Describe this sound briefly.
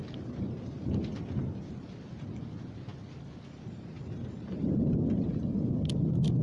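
Thunder rumbling over falling rain.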